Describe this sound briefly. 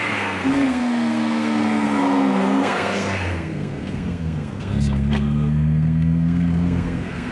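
1984 BMW E30's engine revving and accelerating through the gears, its pitch climbing and dropping back at each shift in repeated pulls.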